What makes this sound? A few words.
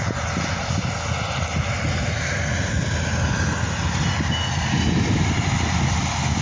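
combine harvester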